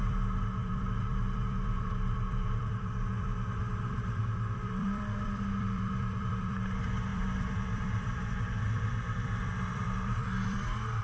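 Yamaha snowmobile engine running steadily under way, its pitch stepping up slightly about five seconds in and easing back down near the end.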